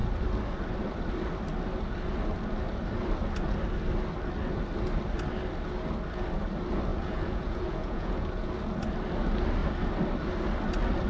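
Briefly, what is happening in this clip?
Bicycle riding along, with wind buffeting the microphone and a steady rumble of rolling noise.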